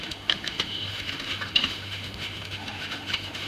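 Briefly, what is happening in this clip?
A plastic straw stirring baking soda into water inside a plastic soda bottle, clicking and tapping irregularly against the bottle's neck and sides.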